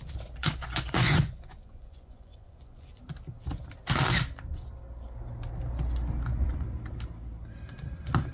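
Cordless impact driver ('Ugga Dugga') with an Allen bit breaking loose tight Allen bolts on a motorcycle final drive housing: three short, loud bursts of hammering, about 1 s in, about 4 s in and near the end, with light clicks of the bit seating between them and a softer, longer whirr in the middle.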